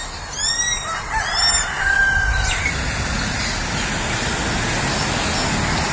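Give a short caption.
Roosters crowing now and again, with smaller birds chirping quickly in between.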